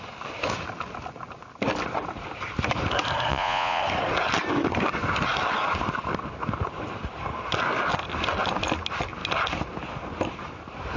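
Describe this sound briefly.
Clattering, knocking and scraping as a garden shredder with a loose, broken frame is gripped, shaken and tilted on its wheels, in uneven stretches with brief lulls.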